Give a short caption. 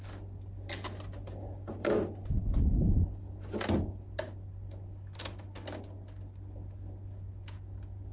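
Scattered plastic clicks and taps from the DX Tridoron toy car being handled.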